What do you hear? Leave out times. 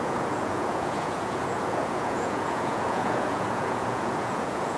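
Outdoor garden ambience: a steady, even hiss with a few faint, short, high bird chirps.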